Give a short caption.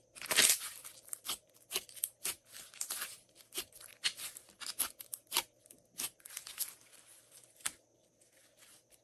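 Hands squeezing, stretching and folding a large lump of glossy slime, making irregular wet clicks and crackling pops, with brief lulls between handfuls.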